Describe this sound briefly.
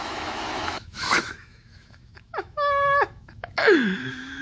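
A man crying: a long wheezing, sobbing breath.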